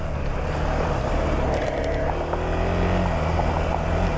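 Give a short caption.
Single-cylinder engine of a KTM 390 Adventure motorcycle running under load through a water crossing, rising and falling in pitch, with water splashing and spraying up around the bike.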